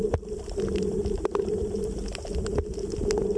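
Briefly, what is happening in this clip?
Muffled underwater sound picked up by a submerged camera: a steady low drone with scattered crackling clicks throughout.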